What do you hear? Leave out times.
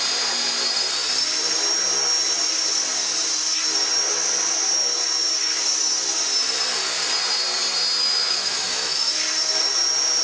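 Align T-REX 500 electric RC helicopter running up for the first time: a high whine from the motor and gears over the whoosh of the spinning rotor blades. The pitch drifts slowly up and down several times as the rotor speed wavers.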